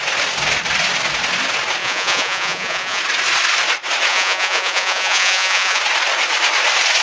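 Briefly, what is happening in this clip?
Hand scrub brush scrubbing a rug sprinkled with cleaning powder.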